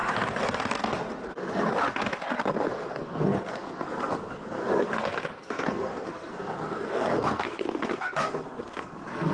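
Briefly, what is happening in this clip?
Skateboard wheels rolling and carving around a concrete bowl, with repeated sharp clacks and knocks of the board and trucks on the concrete.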